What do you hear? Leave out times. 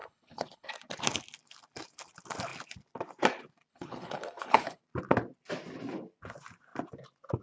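A shrink-wrapped box of trading cards being opened and handled with gloved hands: plastic wrap crinkling and tearing, with cardboard rustling and tapping in irregular bursts.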